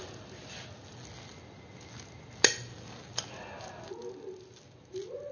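Metal fork cutting through a soft baghrir pancake and clinking against the plate: one sharp clink about two and a half seconds in and a lighter one shortly after, over quiet handling noise.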